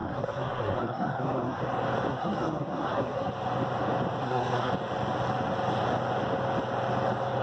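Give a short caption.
Farmall diesel tractor engine running steadily at road speed while pulling a square baler, heard from a following car, with road and wind noise.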